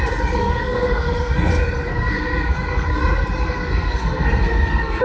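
Dubai Metro train running: a steady low rumble with a steady whine of several held tones. Near the end, the first note of the onboard chime that comes before the next-station announcement sounds loudly.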